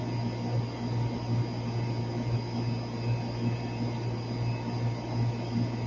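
Miller packaged air-conditioning unit running with its newly replaced condenser fan motor: a steady low hum that swells about once a second, over an even rush of moving air.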